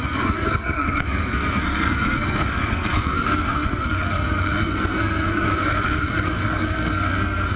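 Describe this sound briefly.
Engine of a small snow-plowing machine running steadily under load as it pushes through deep snow.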